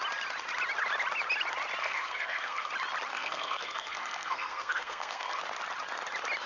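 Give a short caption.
A large flock of red knots calling together at close range.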